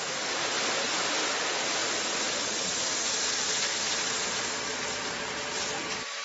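Crushed stone sliding out of a tipped dump-truck bed, a steady rushing hiss that cuts off suddenly near the end.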